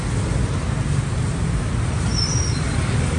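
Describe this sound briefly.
Steady city street traffic noise: a continuous low rumble of passing vehicles, with a couple of faint brief high chirps.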